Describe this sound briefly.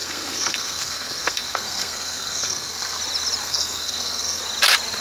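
Steady, high-pitched chirring of insects.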